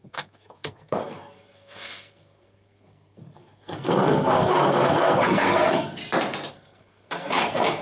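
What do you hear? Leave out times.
Fine-toothed hand saw cutting oak in quick back-and-forth strokes, in two long spells and a short one, with scattered knocks and taps of tools and wood between.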